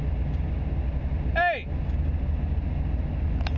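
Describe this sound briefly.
Steady low rumble of an idling off-road vehicle engine.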